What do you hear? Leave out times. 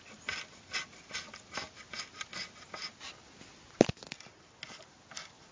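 A screw being turned by hand into the tree's wood to hang a woodpecker house.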